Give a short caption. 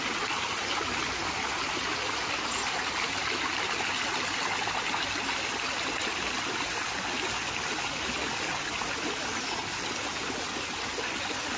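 Steady rain falling: an even, unbroken hiss with a few faint drop ticks now and then.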